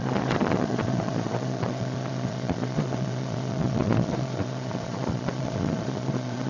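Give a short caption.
Motorboat running steadily at speed, trimmed out on plane: a constant engine drone under heavy wind buffeting on the microphone and rushing water.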